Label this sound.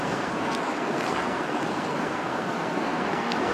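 river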